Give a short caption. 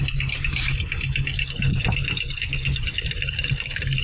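Magnetic stir plate running with a steady low hum and a faint high whine, with scattered small clicks and taps as the buret stopcock and glassware are handled.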